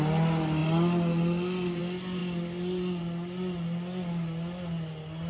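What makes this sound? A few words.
car engine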